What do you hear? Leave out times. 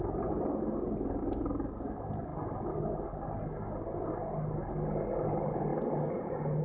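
Three AH-64 Apache attack helicopters flying overhead in formation: loud, steady drone of their rotors and turbine engines, with a strong low hum running through it.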